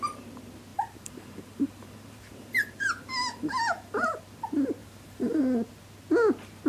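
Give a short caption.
Three-week-old puppies whimpering.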